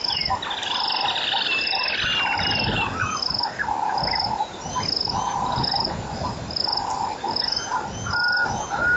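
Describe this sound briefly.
Outdoor chorus of calling insects and frogs.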